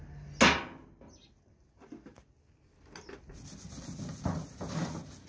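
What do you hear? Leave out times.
Empty sheet-metal ghee tin knocking and clanking against scrap cans as it is pulled from a pile.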